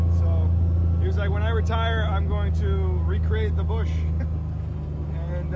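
Steady low drone of a side-by-side utility vehicle's engine heard from its seat while riding, easing slightly in level near the end.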